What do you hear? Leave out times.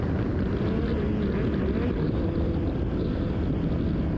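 Motorcycle engine pulling under load, its pitch climbing slowly through each gear and dropping back at several gear changes, over steady wind noise.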